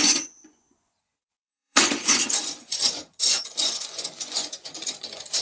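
Steel spanners clinking and clattering against each other as a hand rummages through a pile of them: one clatter at the start, then after a short pause a quick, irregular run of metallic clinks.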